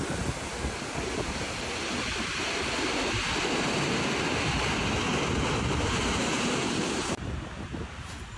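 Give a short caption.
Heavy storm surf crashing and washing over a seafront embankment, with strong wind buffeting the phone's microphone.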